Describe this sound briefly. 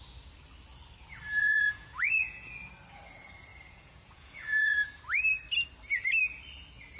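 Black-headed oriole singing.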